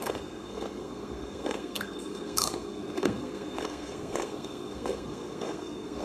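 A child biting and chewing crunchy snack chips, with irregular small crunches.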